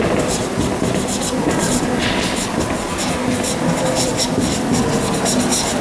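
Felt-tip marker writing on flip-chart paper: faint, scratchy strokes in quick succession.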